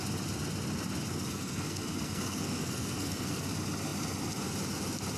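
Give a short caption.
Dasmesh 9100 self-propelled combine harvester running under load while cutting and threshing wheat: a loud, steady drone of engine and threshing machinery.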